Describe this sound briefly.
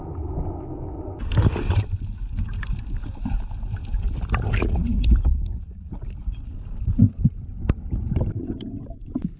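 Muffled underwater noise picked up by a diver's camera.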